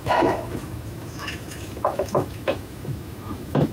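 Mostly near silence, with a few faint clicks from a small crochet hook working yarn stitches against the plastic needles of a circular knitting machine as stitches are latched back up into ribbing. There is a cluster of light ticks about two seconds in and one sharper click near the end.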